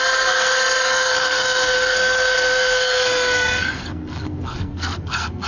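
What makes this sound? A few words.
power drill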